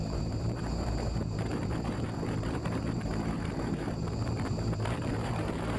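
Align T-Rex 550E electric RC helicopter in flight, heard from its onboard camera: a steady low rotor drone with a high steady whine over it, and wind rushing over the microphone.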